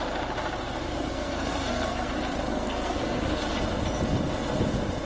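Eurocopter EC135 air-ambulance helicopter flying low, its rotor and turbine making a steady, even noise.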